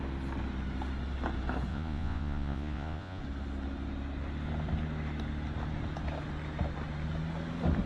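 Ram ProMaster van's engine running at low speed as it crawls over a rough dirt road, with occasional knocks and rattles from the bumps, the loudest one near the end.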